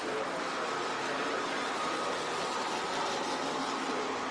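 O-scale model train of circus flatcars rolling along the track: a steady rolling rumble with a faint steady whine.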